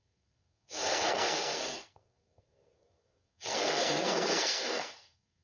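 Two hard nose blows into a tissue, each lasting over a second with a gap of about two seconds between them, from someone with a stuffy, snotty cold.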